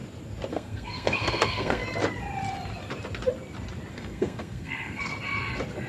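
A rooster crowing twice, each crow lasting about a second and a half, with a few light knocks in between.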